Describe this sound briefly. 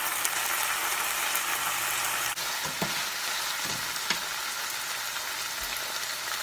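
Ground chicken sizzling steadily in oil in a frying pan.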